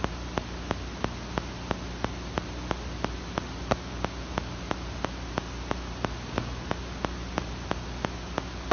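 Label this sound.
electrical hum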